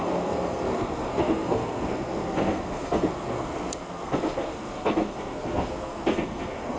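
Keisei Skyliner express train running at speed, heard from inside the carriage: a steady rolling rumble with repeated clacks of the wheels over the track, and a brief high squeak about three and a half seconds in.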